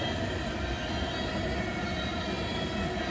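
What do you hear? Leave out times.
Freight train of coal hopper cars rolling steadily past: a dense rumble of wheels on rail with several steady high tones above it.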